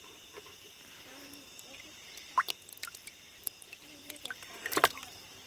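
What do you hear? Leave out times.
Water splashing and dripping in a plastic bucket as a yellow perch is handled and lifted out by hand, with a few sharp knocks and taps.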